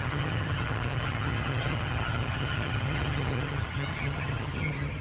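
Steady engine and road rumble heard from inside a moving vehicle's cabin, fading out near the end.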